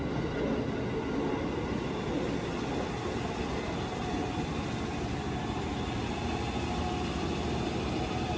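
Jakarta KRL electric commuter train running alongside the platform: a steady rumble of wheels and running gear. Near the end a faint tone rises in pitch.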